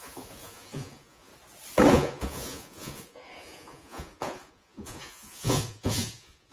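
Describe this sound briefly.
Knocks and thumps from handling a particleboard bathroom vanity cabinet and a cardboard product box and setting them down.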